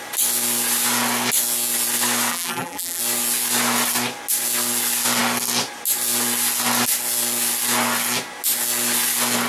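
Steady electrical hum with hiss, broken by brief dropouts roughly every second and a half.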